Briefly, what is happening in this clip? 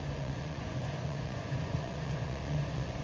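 John Deere 9560 WTS combine harvester running while it cuts wheat.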